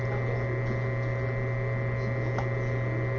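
Steady electrical hum at an even level, with a faint click about two and a half seconds in.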